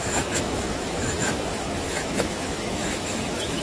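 A SOG Tech Bowie knife's hollow-ground AUS-8 steel blade shaving a soft pine plank: several faint, short scraping strokes.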